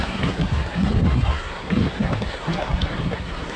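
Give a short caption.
Wind buffeting the microphone in uneven gusts, with faint splashing of a kayak paddle dipping into shallow water.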